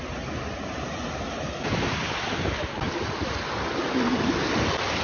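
Small waves washing and splashing in shallow surf, with wind buffeting the microphone. The surf grows louder about one and a half seconds in.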